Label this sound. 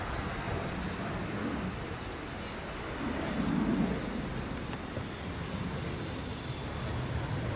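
steam locomotive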